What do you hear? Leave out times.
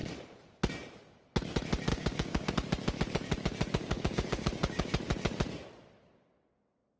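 Zastava ZPAP92 AK-pattern pistol firing semi-automatic: two single shots.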